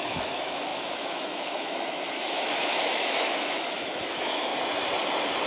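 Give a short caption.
Recorded ocean waves.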